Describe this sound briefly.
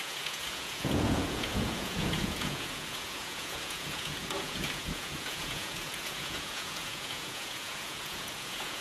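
Steady rain falling, with close individual drops striking.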